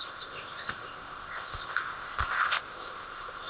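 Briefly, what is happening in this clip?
A cricket's steady high trill.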